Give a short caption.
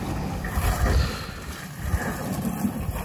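Water lapping and splashing against the hull of a moored boat.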